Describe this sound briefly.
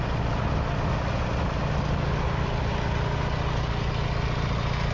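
Allis-Chalmers HD5 crawler's two-cylinder two-stroke diesel engine idling steadily.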